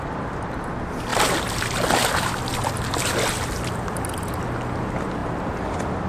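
A hooked zander splashing at the water's surface as it is brought in to the bank: a burst of splashes about a second in, lasting about two seconds, over a steady low hum.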